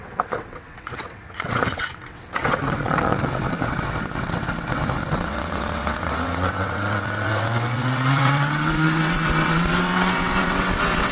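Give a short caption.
Small two-stroke engine of a used Japanese brush cutter, run up after a few clicks.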